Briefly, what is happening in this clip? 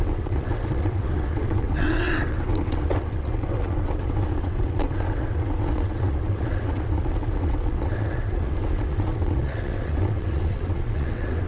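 Steady low rumble of wind and road noise on a bike-mounted GoPro as a road bike climbs a tarmac lane.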